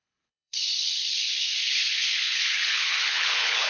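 A moment of silence, then a steady hiss like static or white noise comes in and slowly fills out toward deeper tones: the noise intro of an emo-rap track.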